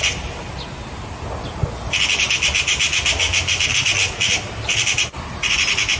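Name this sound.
magpie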